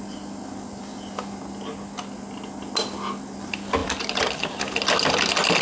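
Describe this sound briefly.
Domestic sewing machine stitching in short runs.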